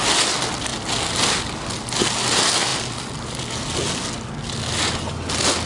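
Large clear plastic bag crinkling and rustling as it is handled and pulled off, in several loud surges.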